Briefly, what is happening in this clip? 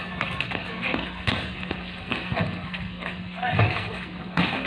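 Basketball game on an outdoor concrete court: about six sharp thuds from the ball bouncing and players running.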